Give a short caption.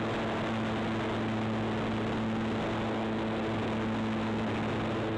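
Electric motor and propeller of a Parkzone SE5a RC model plane heard through its onboard camera: a steady hum at a gentle cruise.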